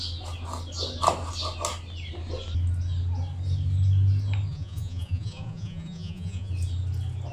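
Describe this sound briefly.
Sharp taps of a kitchen knife cutting limes on a wooden cutting board, over a steady low hum.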